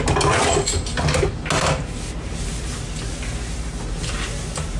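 A few clicks and knocks of kitchen tools handled on the counter in the first two seconds, the loudest about 1.5 s in, while dough strips are cut and lifted.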